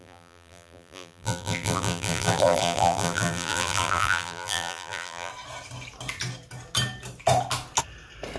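Wire whisk beating raw eggs in a ceramic bowl: a quick, dense clatter of the wires against the bowl starts about a second in. It eases off, and a few separate taps come near the end.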